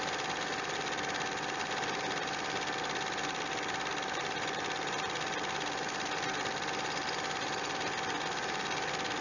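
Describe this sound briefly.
A steady mechanical running noise with a constant hum-like tone, unchanging in level.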